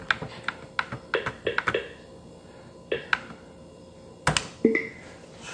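Typing and clicking on a computer keyboard: a quick run of sharp key clicks, a few more after a pause, then one louder knock about four and a half seconds in.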